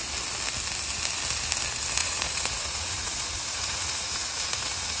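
Diced green bell peppers, onions and sliced mushrooms sizzling steadily on a hot flat-top griddle, cooked briefly to take the rawness off so they steam rather than caramelize.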